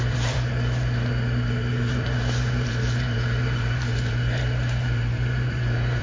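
Steady low hum of an electric tumbler spinner's motor slowly turning a resin-coated cup, with a couple of faint rustles from wiping.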